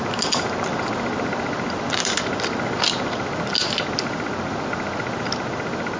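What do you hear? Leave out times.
Light metallic clinks of a replica No. 4 Mk I (T) sniper scope bracket and rings knocking together as they are handled.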